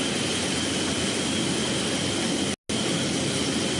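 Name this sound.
factory machinery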